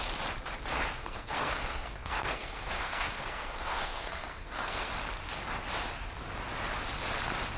Chaumont-Gistoux, Belgique - Dead leaves
Walking in a thick mat of dead leaves in a quiet forest.
Chaumont-Gistoux, Belgium, 10 September 2016, 11:40